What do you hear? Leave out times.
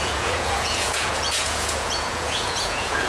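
A paintbrush dabbing paint stripper onto the sheet-steel underside of a car decklid, with a few faint taps.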